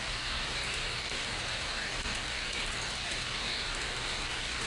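Steady hiss and low hum of a recording microphone's background noise, with faint scattered ticks.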